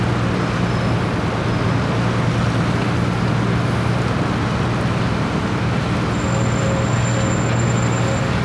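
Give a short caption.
A motor boat's engine running steadily under way, a constant low hum.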